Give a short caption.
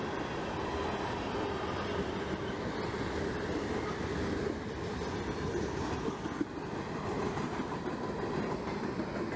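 Freight cars of a passing CSX train (tank cars, boxcars and hoppers) rolling by at close range: a loud, steady rumble of steel wheels on the rails.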